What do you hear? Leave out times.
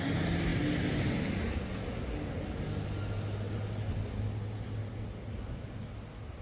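City street traffic, with a heavy dump truck passing close by.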